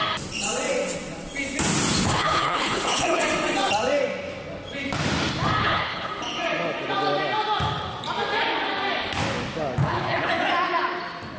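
Indoor volleyball rally in an echoing gym: players and onlookers shouting and calling, with several sharp smacks of hands striking the ball.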